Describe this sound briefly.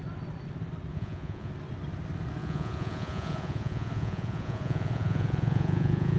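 A flock of geese honking in flight, many birds calling over one another.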